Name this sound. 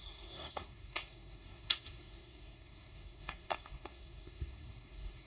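insects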